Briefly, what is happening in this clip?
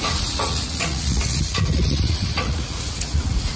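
Lobster meat sizzling on a steel teppanyaki griddle.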